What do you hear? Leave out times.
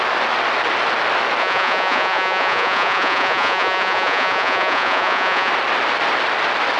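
CB radio receiver on channel 28 (27.285 MHz) hissing with steady open-squelch static: the channel is clear and no station is coming through. A faint low hum runs underneath.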